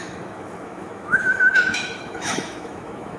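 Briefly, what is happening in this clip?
Indian ringneck parakeets calling.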